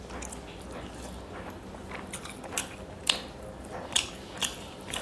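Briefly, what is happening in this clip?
Close-up chewing and lip-smacking as a person eats fried fish by hand, with many sharp wet mouth clicks.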